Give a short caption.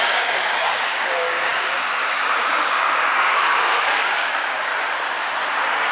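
City road traffic: cars driving past one after another, their tyre and engine noise swelling and fading as each goes by.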